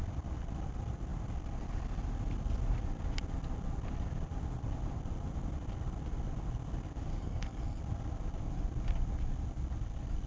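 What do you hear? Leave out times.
Steady low rumble of a car driving on a damp road, heard from inside the cabin: engine and tyre noise, with a few faint clicks.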